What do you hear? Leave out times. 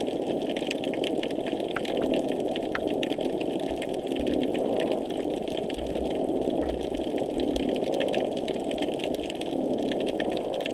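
Underwater noise picked up by a hydrophone near a pier: a dense, steady rushing drone that swells and fades over and over, with scattered crackling clicks above it. These are the repetitive noises just below the surface, here heard unusually intense.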